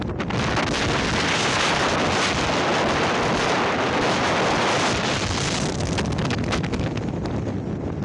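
Wind rushing and buffeting over a phone's microphone in a moving car, with road noise beneath. The rush is strongest in the first half and eases a little after about six seconds.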